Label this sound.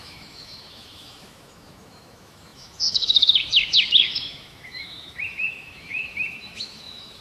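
sparrow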